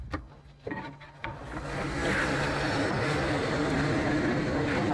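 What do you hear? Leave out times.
A few knocks and thumps as a wooden armoire is shifted.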